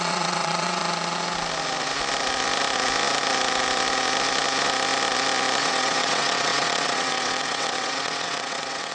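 HPI Pulse 4.6 buggy's .28-size nitro engine idling steadily, just brought back to life after months of disuse. Its pitch steps down slightly about a second in, then holds, and the sound fades out near the end.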